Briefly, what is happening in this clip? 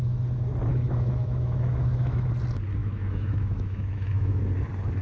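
Outboard motor of a rubber raiding craft running steadily at speed.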